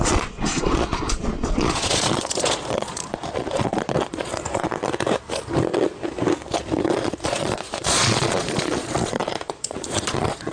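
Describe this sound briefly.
Crushed ice being bitten and chewed: dense, crisp crunching and crackling in quick irregular strokes.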